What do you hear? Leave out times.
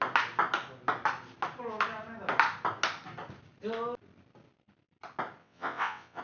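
Table tennis ball clicking back and forth off paddles and the table in quick rallies, in several runs of rapid clicks broken by short pauses between points.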